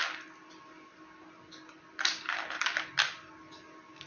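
Small plastic parts being handled and set down on cardboard, with light clicks and plastic-wrapper rustling: a soft burst at the start and a cluster of quick clicks about two to three seconds in.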